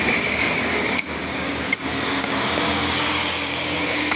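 Steady din of engines and street traffic, with a steady low hum in the second half. Two sharp knocks come about a second and two seconds in: a butcher's cleaver striking beef on a wooden chopping block.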